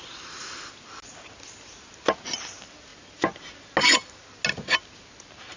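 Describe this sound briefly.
Large kitchen knife cutting an eggplant on a wooden chopping block.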